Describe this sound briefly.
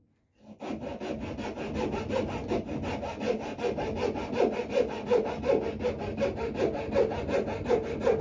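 Coping saw cutting through a piece of cedar with quick, even back-and-forth strokes.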